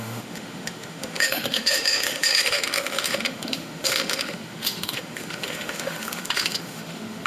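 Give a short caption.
Scattered clinks.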